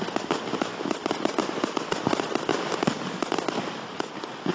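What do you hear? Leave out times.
Display fireworks, aerial shells and cakes, launching and bursting.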